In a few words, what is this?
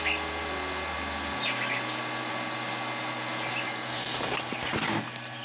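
steel tumbler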